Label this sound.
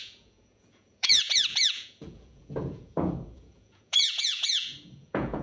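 parakeet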